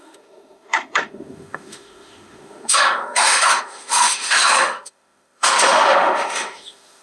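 A metal grill grate and a large round steel barrel lid being handled. There are two sharp clicks about a second in, then a run of loud metal scrapes and clanks, and a final longer scrape near the end.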